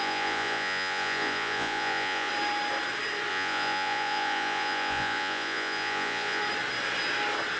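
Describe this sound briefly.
Stick vacuum cleaner with a powered floor head running steadily, a constant whine over the rush of air, as it sucks up dust and debris from a wood floor.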